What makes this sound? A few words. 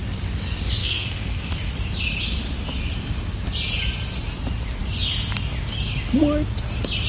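bird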